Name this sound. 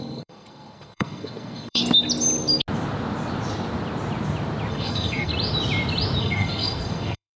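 birds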